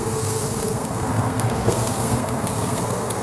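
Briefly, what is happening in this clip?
Chicken wings sizzling as they are laid on the hot grates of a Yoder YS640 pellet grill, with faint crackling ticks over a steady low hum from the running grill.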